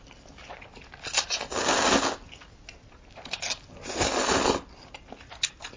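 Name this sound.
slurping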